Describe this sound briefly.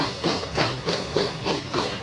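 Steam locomotive exhaust chuffing in a steady, rapid beat with a hiss of steam as it pulls its train away. The beats fade gradually as the train draws off.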